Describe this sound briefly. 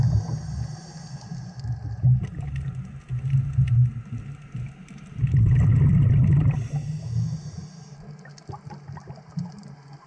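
Scuba diver's regulator breathing heard through the camera's underwater housing.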